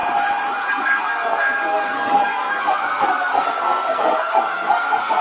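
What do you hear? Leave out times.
Several emergency-vehicle sirens sounding over one another, their pitch sweeping quickly up and down, over a steady hum of road traffic.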